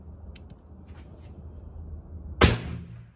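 A single suppressed shot from a Thompson/Center Contender pistol with a 14-inch SSK .44 Magnum barrel and an Obsidian 45 suppressor, firing a supersonic 240-grain jacketed soft point: one sharp report about two seconds in, with a short ringing tail. A couple of faint clicks come before it.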